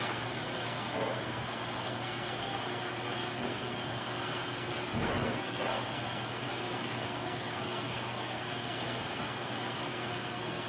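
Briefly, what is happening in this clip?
Sawmill machinery running steadily: a Morgan edger ripping walnut boards, with a Wood-Mizer LT50 band sawmill running in the same shop.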